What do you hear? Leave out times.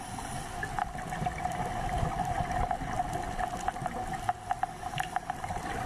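Underwater sound picked up by a diving camera on a coral reef: a steady droning hum with an even hiss and scattered sharp clicks.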